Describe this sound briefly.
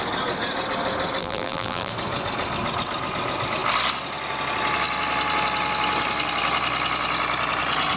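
Case crawler dozer's engine running just after being started.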